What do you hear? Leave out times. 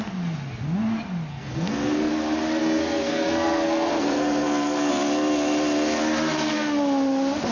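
Ford Sierra RS500 Cosworth rally car's turbocharged four-cylinder Cosworth engine at full throttle through corners, revving high for long stretches with a few short lifts and gear changes.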